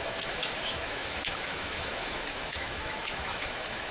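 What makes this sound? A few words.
shell cracking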